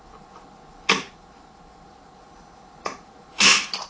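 Mossberg MC1 pistol's trigger dry-firing under a trigger pull gauge: a sharp click as the trigger breaks near the end, the loudest sound, with a few fainter clicks of the gun and gauge before it.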